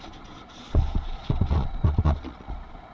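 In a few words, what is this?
sewing machine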